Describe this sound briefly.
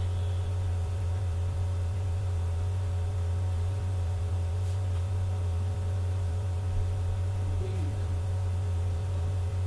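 Steady low electrical mains hum.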